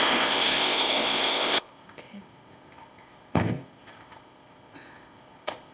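Small electric food processor running while slicing zucchini, a steady motor noise with a high whine, which cuts off abruptly about two seconds in. A few light knocks and clatters follow.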